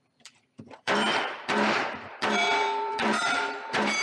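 Five semi-automatic pistol shots about three-quarters of a second apart, starting about a second in, each followed by the ringing clang of a struck steel target plate.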